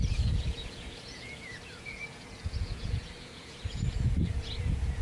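Wind buffeting the microphone in low, irregular gusts, dying down in the middle and picking up again about two thirds of the way in, while small birds chirp and twitter in the scrub.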